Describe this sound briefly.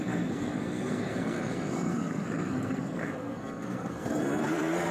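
Motocross dirt bike engines revving up and easing off as the bikes ride the track's turns and jumps.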